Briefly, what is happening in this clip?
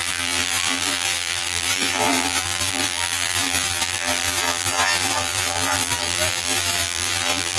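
Mashed potato frying in ghee in a steel kadhai, sizzling steadily while a metal spatula stirs and scrapes it, with scattered clicks of the spatula against the pan. The potato is being roasted for aloo halwa.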